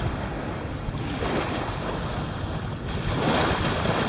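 Small waves washing up on a sandy beach, swelling twice as they break and run up the sand, the second louder, with a low rumble of wind on the microphone.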